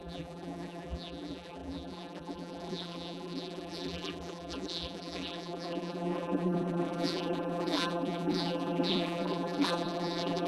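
Small birds chirping in quick, repeated short calls over outdoor background noise. From about halfway a steady low tone grows louder beneath them, and two sharp clicks stand out near the end.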